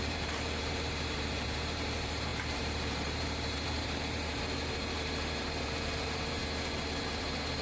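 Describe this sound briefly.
Concrete mixer truck's diesel engine running steadily as the drum turns to discharge concrete down the chute: a loud, even, low drone.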